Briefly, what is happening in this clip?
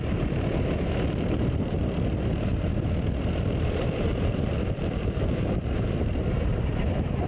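Rental racing kart's engine running hard on track, heard from the kart itself, its pitch gliding up and down with corners and straights under a steady rushing noise.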